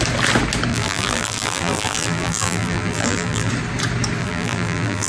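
Crunchy Funyuns onion-flavoured corn snack rings being chewed: a run of crisp crunching crackles, thick at first and thinning out after a couple of seconds, over a low steady hum.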